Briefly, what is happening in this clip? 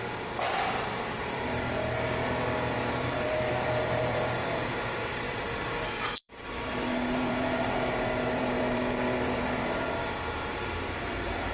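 Old Olivetti milling machine running, a steady mechanical hum with a tone that comes and goes.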